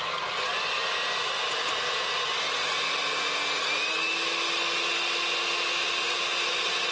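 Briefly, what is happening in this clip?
Handheld electric mixer beating egg whites toward stiff peaks in a glass bowl.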